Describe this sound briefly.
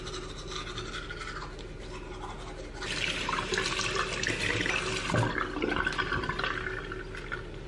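Manual toothbrush scrubbing teeth.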